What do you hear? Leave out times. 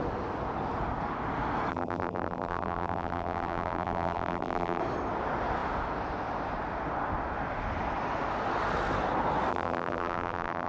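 Steady motorway traffic noise as lorries and cars pass at speed: a continuous rumble and tyre roar with the drone of heavy diesel engines.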